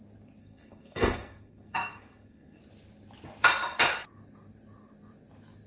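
Kitchen dishes and utensils clattering: four separate clinks and knocks over about three seconds, the last two close together, loudest, and ringing like metal or crockery.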